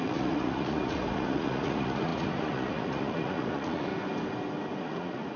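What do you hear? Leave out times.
Train running.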